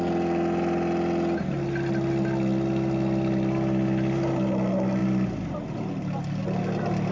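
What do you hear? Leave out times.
Portable fire pump's engine running at high revs while pumping water from a tank out through the hose lines.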